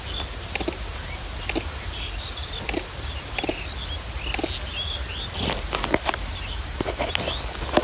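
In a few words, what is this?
outdoor ambience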